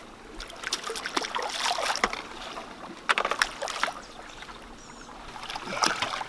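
Water splashing in three short bursts as a hooked catfish thrashes at the surface on a trotline.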